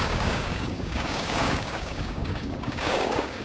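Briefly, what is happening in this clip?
Wind rushing over a helmet- or body-mounted action-camera microphone during a fast ski descent.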